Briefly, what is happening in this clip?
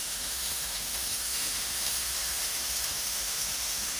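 Thin beef fillets sizzling steadily on a hot, oiled steel griddle, an even hiss of searing meat.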